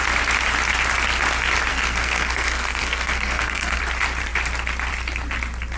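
Church congregation applauding, the clapping dying away near the end.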